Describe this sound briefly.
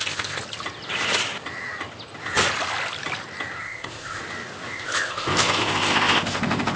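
Birds calling outdoors, with repeated duck-like calls and a few quick high chirps.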